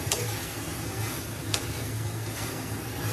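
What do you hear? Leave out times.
Vegetables sizzling in a wok as a metal ladle stirs them.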